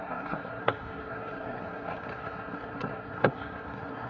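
Large knife chopping through tilapia on a cutting board: two sharp knocks, about a second in and again near the end, over a steady mechanical hum like an idling engine.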